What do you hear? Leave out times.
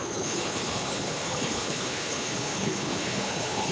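Radio-controlled scale model Deutz-Fahr AgroPrima tractor driving: a thin high electric-drive whine.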